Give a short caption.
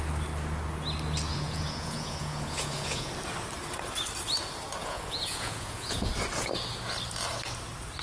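Sharp clicks and light clinks of kindling sticks being handled and laid on the metal grill of a small fire stand.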